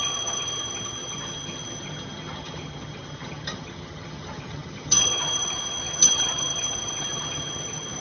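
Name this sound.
clock bell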